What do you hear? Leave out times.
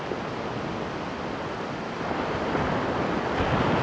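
Small waves breaking and washing up a sandy beach.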